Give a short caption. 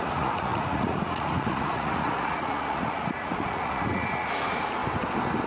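A steady, loud engine drone with no clear pitch, like a passing aircraft overhead.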